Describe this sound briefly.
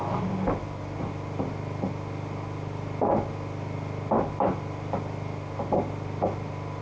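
Green-sawn shiplap floorboard being fitted into a wooden shed floor: the board scrapes as it slides into place.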